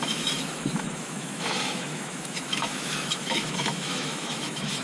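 Hand handling noises as the intake pipe is fitted by hand: a few light, scattered clicks and a brief rub over steady background noise.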